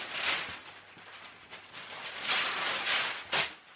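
Wrapping paper tearing and rustling in two long rips as a large present is unwrapped, followed by a single sharp click.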